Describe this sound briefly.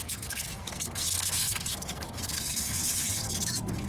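Wet-sanding a carbon fiber shift surround by hand with fine-grit wet/dry sandpaper: stretches of scratchy rubbing strokes broken by short pauses.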